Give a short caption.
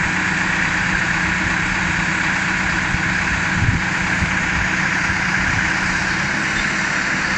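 Manitou rotating telehandler's diesel engine running at a steady speed while the boom handles a suspended load, with a few brief low thumps on the microphone.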